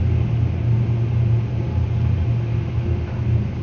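Low, steady rumble of distant jet aircraft engines around the airfield.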